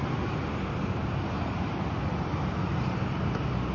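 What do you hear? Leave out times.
Steady low rumble of road traffic, even and unbroken.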